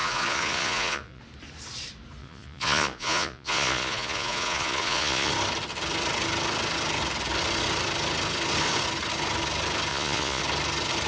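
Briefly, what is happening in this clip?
Scattered sharp clicks and knocks of hand tools on car suspension parts.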